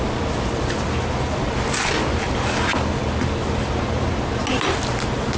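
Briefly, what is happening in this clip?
Irregular short knocks, clicks and scrapes of a knife and utensils as fruit is cut and handled at a fruit stall, over a steady low hum.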